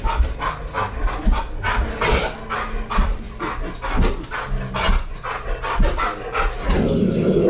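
Bernese mountain dog barking repeatedly, the loudest barks about once a second, as it jumps at the TV screen.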